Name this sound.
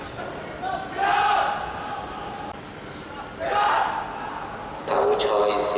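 team shouting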